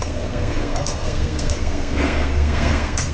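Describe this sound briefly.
Keys on a Dell Latitude laptop keyboard pressed one at a time, a series of sharp, irregularly spaced clicks, as the BIOS menu is stepped through.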